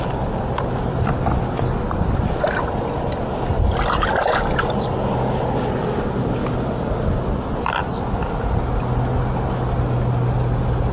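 Plastic cooler box being handled: a few sharp knocks and a short clatter as a bagged fish goes in and the lid is shut, with one more knock later. A low steady hum runs underneath.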